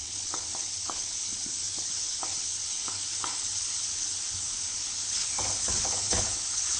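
Chopped onion sizzling in hot oil in a stainless steel frying pan, a steady hiss that grows slowly louder, with scattered light taps and clicks from stirring with a wooden spoon.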